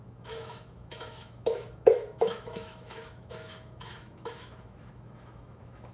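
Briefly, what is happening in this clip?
A spoon scraping and clinking against the inside of a stainless steel mixing bowl as thick sugar paste is scooped out: irregular scrapes and taps, some leaving a short ring from the bowl.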